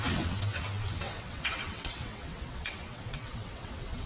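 A few faint, irregular light clicks and ticks, spaced unevenly over quiet room tone.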